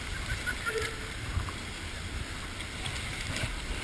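Low rumble of wind and handling on a camera microphone over faint snowy-slope ambience, with a brief knock near the end.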